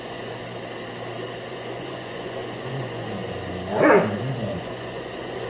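Steady faint hiss and hum, with one brief, low, rough animal call, a growl or bark, peaking about four seconds in.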